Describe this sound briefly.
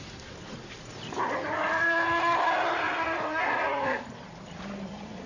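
African elephant trumpeting as a threat toward wild dogs.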